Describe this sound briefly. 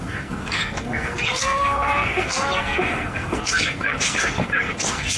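Muscovy-cross ducklings dabbling and splashing in a metal pot of water.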